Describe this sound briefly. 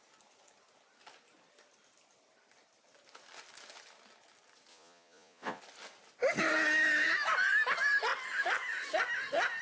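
Young people laughing.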